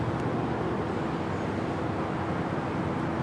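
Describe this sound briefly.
Steady rumble of a distant Amtrak train with an AEM-7 electric locomotive as it runs away along the track, with a faint steady hum.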